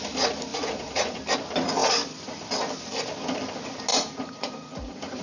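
Slotted steel spatula scraping and clinking against a pan as it stirs a masala of tomatoes and spices frying in oil, in irregular strokes over a light sizzle, with one sharper scrape about three and a half seconds in.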